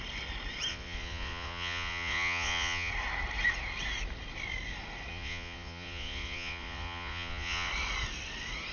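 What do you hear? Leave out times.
The distant whine of an RC car's 2200kv brushless electric motor, rising and falling in pitch as the throttle is worked through the corners.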